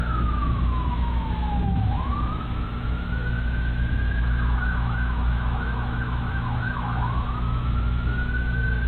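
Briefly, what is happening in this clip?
Emergency vehicle siren wailing.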